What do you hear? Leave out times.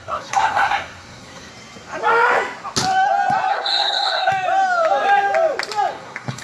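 Volleyball rally: the ball is struck with a few sharp smacks while players and onlookers shout.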